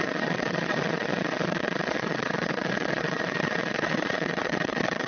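Helicopter running in steady flight: a constant engine-and-rotor drone with a steady high whine running through it.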